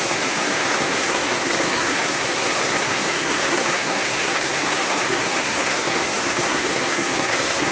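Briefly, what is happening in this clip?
Spring water gushing strongly out of a rocky bank and splashing over stones: a steady rushing of falling water.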